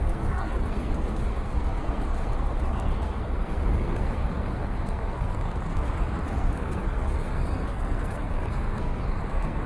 Walking along the river, Pedestrian, Traffic Sound, A lot of people riding bicycles through
Binaural recordings, ( Proposal to turn up the volume )
Zoom H4n+ Soundman OKM II
Zhongshan District, Taipei City, Taiwan, 16 February 2014